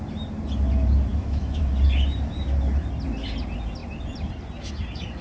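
Small songbirds giving short, high chirps on and off, over a low rumble that fades out about two-thirds of the way in.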